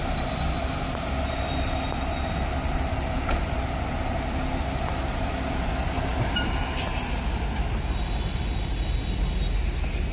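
Tata Super Ace light truck's 1.4-litre diesel engine idling steadily, a low rumble with a faint held hum above it. A few light clicks, one near the end as the cab door is opened.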